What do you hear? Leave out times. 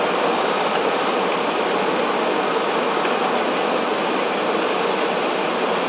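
Steady rushing cabin noise inside an Airbus A380 on approach: engine and airflow noise heard through the fuselage.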